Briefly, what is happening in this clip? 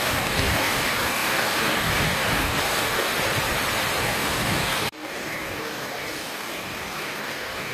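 Heavy rain falling, a steady hiss.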